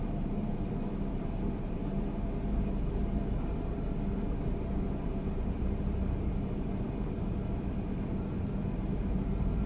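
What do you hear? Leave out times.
Diesel engines of earthmoving machines running steadily with a low rumble.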